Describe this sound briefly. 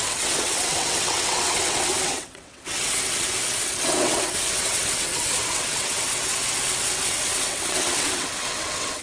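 Small electric motor and plastic gear train of a Lego Technic radio-controlled vehicle whirring as it drives.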